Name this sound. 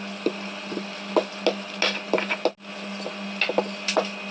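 rolling pin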